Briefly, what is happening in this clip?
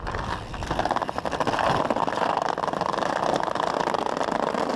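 A BMX bike rolling on concrete.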